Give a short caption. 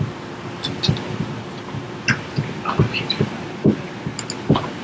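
Irregular clicks of a computer mouse and keyboard in a small room.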